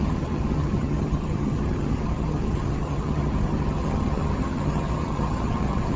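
Large bus's diesel engine running steadily as the bus backs up: an even, continuous rumble.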